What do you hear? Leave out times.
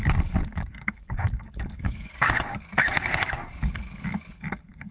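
Movement noise picked up by a body-worn GoPro action camera: footsteps, small clicks and gear rattle over a low rumble of wind and handling on the microphone.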